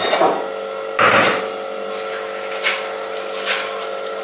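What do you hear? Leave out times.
A metal spoon scraping seeds and pulp out of a halved Hokkaido pumpkin, with irregular scrapes and sharp knocks and taps against the pumpkin shell and a plastic cutting board. A faint steady hum runs underneath.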